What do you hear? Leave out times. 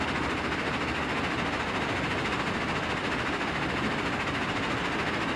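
Mobile rock crushing and screening plant running, with a continuous dense rattle of crushed rock tumbling over the vibrating screen decks and pouring off the conveyors.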